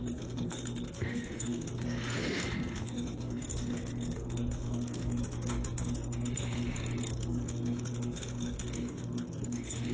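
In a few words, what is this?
ceiling fan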